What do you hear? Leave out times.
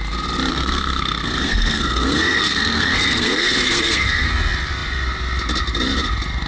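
Kawasaki KX250 two-stroke dirt bike engine under way, its revs rising and falling again and again as the rider opens and closes the throttle over rough paddock ground.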